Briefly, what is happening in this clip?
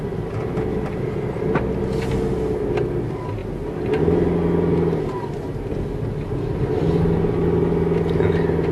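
Car engine and tyres heard from inside the cabin while driving up a narrow, winding road.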